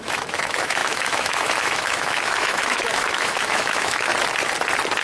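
Crowd applause: many hands clapping densely together, building quickly at the start and holding steady.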